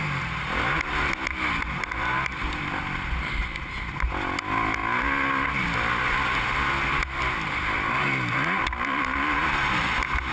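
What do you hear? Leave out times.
Motocross bike engine revving hard and dropping back again and again through the gears as it rides over the dirt track, with wind buffeting the helmet-mounted microphone and knocks from the bumps.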